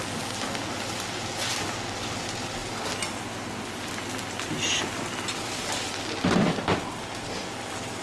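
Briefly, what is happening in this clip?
Food sizzling on a flat iron okonomiyaki griddle, with metal spatulas scraping and clicking against the plate.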